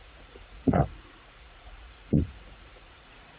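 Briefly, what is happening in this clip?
Glass teapot lid and a ceramic cup being set down on a table.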